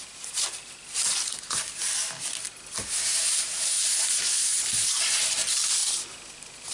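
Card stock rustling and sliding under hands as a layered paper panel is positioned on a card base and smoothed flat with the palms, with a few short scrapes early on and a denser rubbing stretch in the middle.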